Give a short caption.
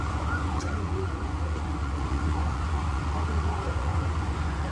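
A siren-like high tone wavering quickly up and down, over a steady low hum.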